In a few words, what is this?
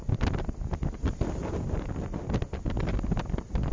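wind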